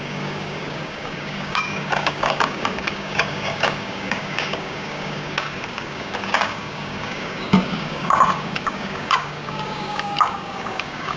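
Spoon clicking and scraping against a small glass bowl as a thick paste is stirred: irregular clinks, some in quick clusters, starting about one and a half seconds in, over a steady low hum.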